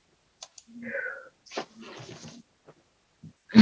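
Mostly quiet, with a few faint clicks and brief murmurs, then two loud, sudden knocks close together near the end.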